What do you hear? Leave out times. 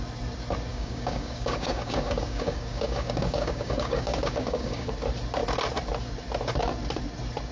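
Air fryer basket being tipped and shaken against a plastic container as BBQ-sauced little smokies tumble out: a run of irregular clicks and knocks.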